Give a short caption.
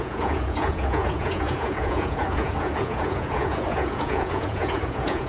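Steady rain falling: an even hiss with a dense scatter of small drop ticks.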